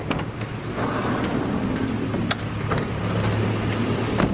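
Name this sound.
vehicle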